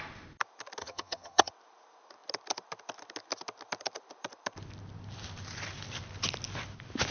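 Keyboard typing clicks, a quick irregular run of keystrokes lasting about four seconds, timed to text appearing letter by letter. Afterwards a low steady outdoor background with a few rustles near the end.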